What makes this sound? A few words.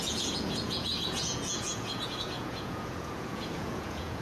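finch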